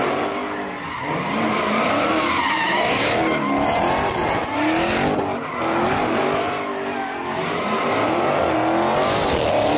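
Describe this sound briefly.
Two Dodge Chargers doing burnout donuts: the engines rev up and down over and over while the rear tyres spin and squeal on the pavement.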